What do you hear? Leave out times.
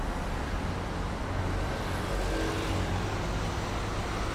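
City street traffic: road vehicles passing by over a steady low rumble.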